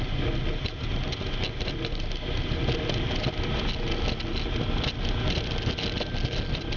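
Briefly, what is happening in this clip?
Motorcycle engine running on the move with strong wind rush over the bike-mounted camera.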